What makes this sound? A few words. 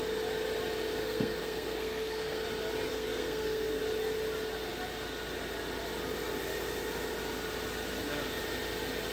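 fire engine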